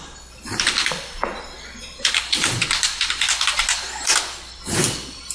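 Computer keyboard typing: a few keystrokes about half a second in, then a quick run of keystrokes for about two seconds that ends with one sharper key press.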